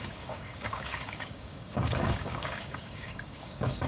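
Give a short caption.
Steady high-pitched insect chorus droning on two shrill notes, with scattered knocks, clatter and rustling of things being handled nearby.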